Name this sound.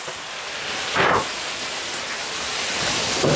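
frying food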